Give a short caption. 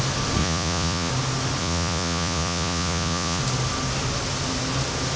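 Motorboat engine running at a steady cruising speed, a constant low drone under an even rush of wind and water.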